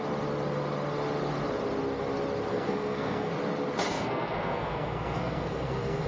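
Combat robots' electric motors whining steadily at several pitches that shift now and then, over loud arena noise, with one sharp metallic impact about four seconds in as the robots hit each other.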